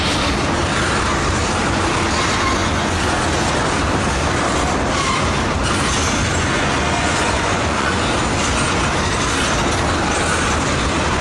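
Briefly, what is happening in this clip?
Oil tank cars of a BNSF freight train rolling past, a steady rumble with the clickety-clack of wheels over the rail joints.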